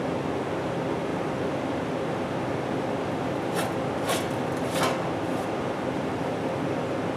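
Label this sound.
MIG welder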